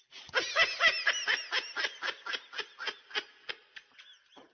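Laughter: a rapid run of high-pitched 'ha-ha' pulses, about six or seven a second, that starts about half a second in and trails off over the last second.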